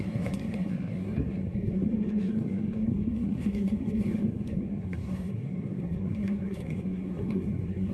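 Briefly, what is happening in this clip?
Airliner cabin noise on the ground: a steady low rumble with a constant hum from the aircraft's engines and air systems, and a few faint clicks.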